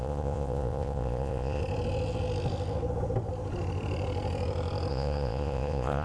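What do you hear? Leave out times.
Motorcycle engine with an aftermarket exhaust running steadily at low revs, its pitch holding level throughout.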